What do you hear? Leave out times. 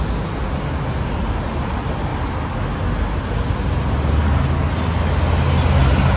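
Urban road traffic dominated by the diesel engines of city buses running in slow, dense traffic, with a steady low rumble and tyre noise.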